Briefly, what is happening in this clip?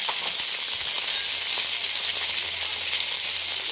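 Egg and glass noodles frying in hot oil in a steel wok, a steady sizzling hiss, stirred and tossed with a metal spatula.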